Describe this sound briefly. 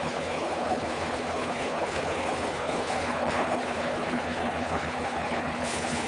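Concrete block production machinery running with a loud, steady hum.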